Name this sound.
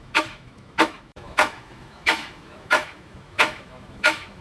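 hammer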